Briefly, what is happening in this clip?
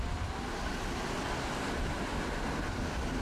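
Articulated tram passing close by: a steady rumble of its wheels on the rails.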